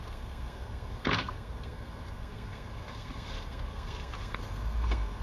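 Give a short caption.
Gear being packed into a folding shopping cart: scattered light clicks and rattles.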